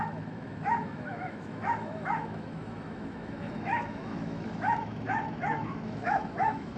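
A dog barking repeatedly: about a dozen short, sharp barks at uneven intervals, with a pause of about a second and a half partway through, over a low murmur of voices.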